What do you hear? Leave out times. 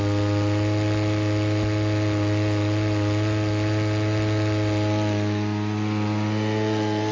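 Backpack power duster (動力散布機) with a small two-stroke engine running steadily at high throttle while it blows out granular fertilizer. The sound is loud.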